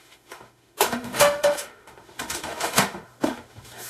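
Baby potatoes rattling and tumbling in a nonstick air fryer basket as it is shaken to coat them in oil and seasoning: two loud bouts of clatter, the first about a second in, the second with a sharper knock near the end.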